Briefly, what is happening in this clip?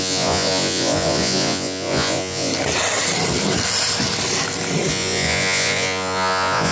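Numatic Henry canister vacuum cleaner running steadily as its wand sucks up crumbs from a wooden floor. Occasional sharp clicks sound through it.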